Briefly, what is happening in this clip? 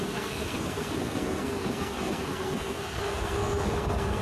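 Green first-generation diesel multiple unit rolling slowly past.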